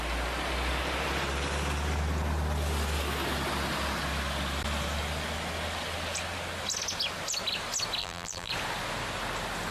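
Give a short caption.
Steady rushing of a river in flood, swollen and fast after heavy rain.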